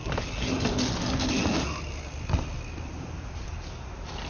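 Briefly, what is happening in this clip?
Mountain bike rolling over a dirt trail.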